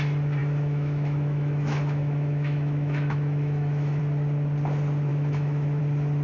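Loud, steady hum of veneer-dryer machinery in a plywood mill, one low tone with higher overtones. Over it come a handful of short rustles as thin wood veneer sheets are lifted and slid onto the dryer shelves.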